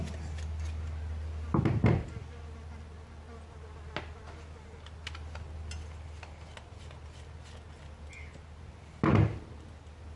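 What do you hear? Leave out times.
Tools and small metal parts handled while a part is taken off again.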